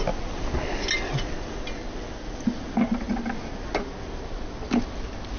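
A metal hive tool prising and tapping at wooden hive frames, giving a handful of sharp clicks and knocks at uneven intervals.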